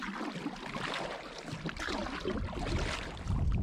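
Canoe paddle strokes and water splashing and lapping against the hull, an uneven wash of small splashes. About three and a half seconds in, a louder low rumble on the microphone joins it.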